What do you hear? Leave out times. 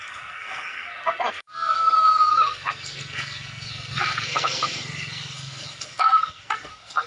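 Chickens clucking.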